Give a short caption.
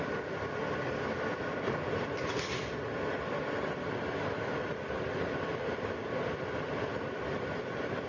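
R143 subway car running on the rails: a steady rumble and rattle from the wheels and car body.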